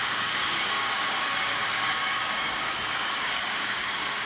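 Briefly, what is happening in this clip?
Sawmill machinery running steadily with a dense mechanical noise.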